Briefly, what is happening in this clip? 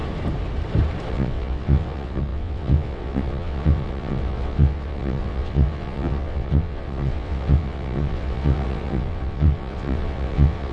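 Heavy rain pouring steadily during a thunderstorm.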